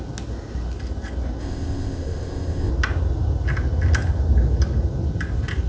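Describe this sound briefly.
Lock pick and tension wrench working the pins of a Medeco lock cylinder.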